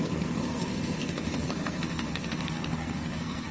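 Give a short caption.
Helicopter flying away, its rotor and turbine engine drone growing steadily fainter.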